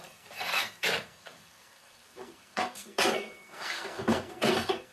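Ceramic plates being taken out and handled: a series of separate clinks and clattering knocks, the loudest about four and a half seconds in.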